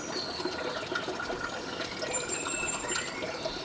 Collserola - Font Groga (Yellow Stream)